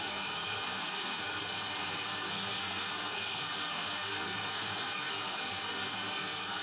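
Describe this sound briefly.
CNC router spindle running at high speed with a steady whine while its thin end mill carves a polystyrene foam block.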